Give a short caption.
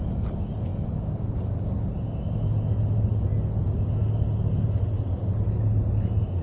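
Insect chorus in the bush.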